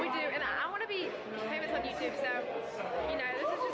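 Young women's voices talking over one another, excited chatter with no other sound standing out.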